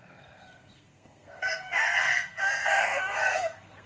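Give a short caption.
Thai game roosters crowing one after another.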